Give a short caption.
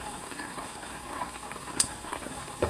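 Chicken wings and green peppers simmering in sauce in a pot, the liquid bubbling steadily while chopsticks stir, with a few sharp knocks of utensils against the pot.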